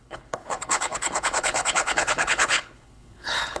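A scratch-off lottery ticket's coating being scratched off in rapid, repeated strokes. The scratching stops a little under three seconds in.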